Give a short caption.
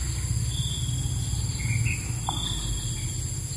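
Outdoor ambience of birds chirping.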